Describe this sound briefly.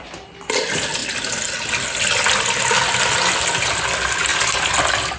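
Water poured from a jug into the upper tank of a Zazen alkaline countertop water filter, filling it to start filtering.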